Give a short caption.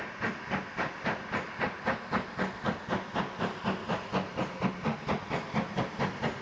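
Steam tank locomotive pulling a train of coaches away.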